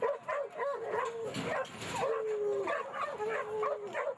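Several hog-hunting dogs baying and yipping excitedly at a hog just turned loose, a drawn-out howling bay repeated every second or two over overlapping short yelps.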